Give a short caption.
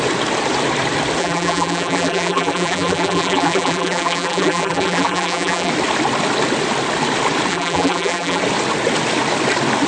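Steady rushing water, like a flowing stream.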